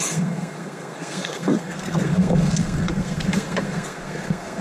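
River current rushing around a rowed drift boat, with a few sharp knocks and clicks scattered through. A low wind rumble on the microphone comes in about two seconds in.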